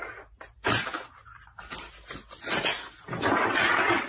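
A deck of tarot cards being handled and shuffled by hand: a single snap about a second in, then a quick run of card clicks and rustles in the last second or so.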